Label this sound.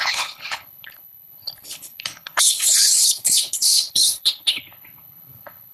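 dry leaves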